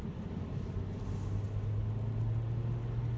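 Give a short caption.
Inside a moving car on a wet road: steady engine and tyre rumble with road hiss.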